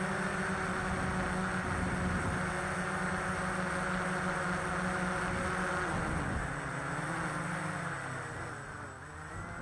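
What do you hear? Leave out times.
Walkera X350 Pro quadcopter's electric motors and propellers running in a loud, steady drone, heard through the camera it carries, with shifts in pitch as it flies.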